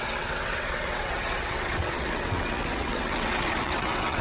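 Renault Trucks tractor unit's diesel engine idling steadily, with a low, uneven rumble.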